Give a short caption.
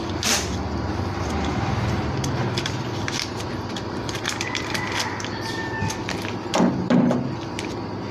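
Hands handling a washing machine's wiring and its motor capacitor: scattered clicks, rustles and light plastic knocks.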